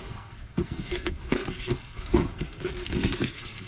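Irregular knocks, taps and clatter of handling on a plastic kayak deck, as hands work a small bait crab and a red plastic bait bucket.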